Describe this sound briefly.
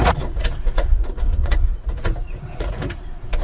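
Clicking, rattling and knocking of metal roof-box mounting hardware as nuts and clamp plates are fitted and tightened inside the plastic box.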